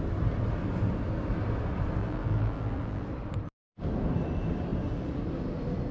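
Steady, dense background hubbub with a low rumble, as heard on a city walk. It drops out completely for about a quarter of a second a little after three and a half seconds in, where the recording cuts, then resumes.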